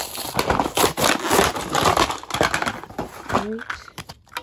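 Clear plastic blister packaging crinkling and crackling as toy train pieces are pulled out of it, dense for about three and a half seconds, then thinning to a few clicks.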